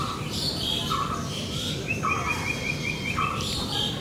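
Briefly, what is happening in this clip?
Birds calling.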